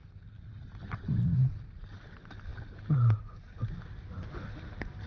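Paddles dipping and water splashing along the side of an inflatable kayak as it is paddled through choppy sea, over a steady low rumble of water and wind on the microphone. Two louder dull thumps come about a second in and again about three seconds in.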